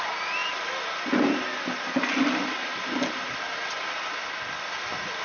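Steady open-air background noise, with a few brief distant sounds between about one and three seconds in, among them a sharp knock just after two seconds.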